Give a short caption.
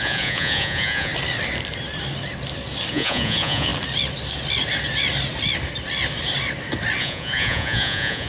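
Birds singing and calling over faint outdoor background noise.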